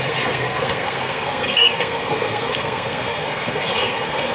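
Steady rush of river water, with a bird chirping twice, short and high.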